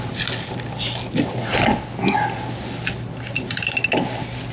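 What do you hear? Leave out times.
Socket ratchet clicking in short quick runs as it turns a T50 Torx socket on the hydraulic belt-tensioner pulley bolt.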